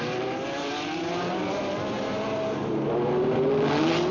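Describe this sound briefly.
1960s Formula One racing car engines at full throttle, their pitch climbing through each gear and dropping back at the shifts, several cars overlapping.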